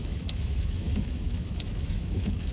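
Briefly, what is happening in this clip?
Rain falling on a moving car, heard from inside the cabin over a steady low road and engine rumble.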